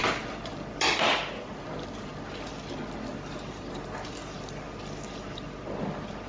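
Sharp clatters of a kitchen knife and utensils set down on a hard tabletop, the loudest about half a second in. After that there is only faint handling as a lemon half is squeezed by hand.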